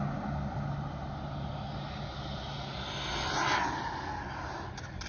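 Road traffic: a vehicle passes by, its noise swelling to a peak a little under four seconds in and then fading, over a low engine hum that fades out early on.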